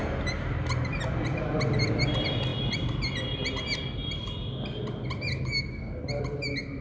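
Whiteboard marker squeaking against the board in many short chirps as words are written, with one longer held squeal a couple of seconds in. A steady low hum runs underneath.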